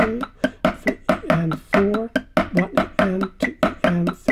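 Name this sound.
drum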